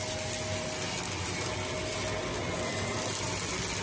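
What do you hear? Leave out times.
Vacuum cleaner running steadily over carpet, its motor hum to the fore, as it picks up a thick, clunky mix of debris that rattles through it.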